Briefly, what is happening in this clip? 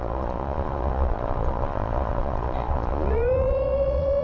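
Steady wind rushing over the wing-mounted camera's microphone during hang glider flight.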